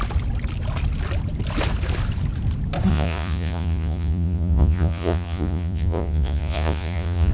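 Water splashing and sloshing at the side of a fishing kayak, with scattered knocks and clicks, as a hooked jack is brought alongside and grabbed by hand. A steady low rumble of wind on the microphone runs underneath.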